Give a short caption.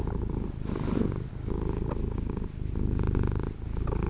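Domestic cat purring steadily while having his chin scratched.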